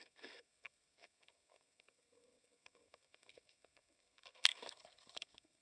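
Handling noise from a hand-held camera being moved: soft rustles and scattered small clicks, with one sharp, louder click a little under four and a half seconds in followed by a brief cluster of rustling clicks.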